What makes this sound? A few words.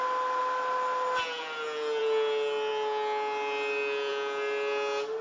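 thickness planer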